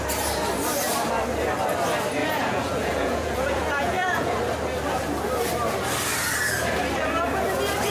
Spartis, Kalamata, Grèce - Sound travelling inside the market